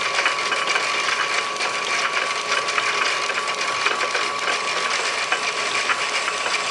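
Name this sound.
metal lathe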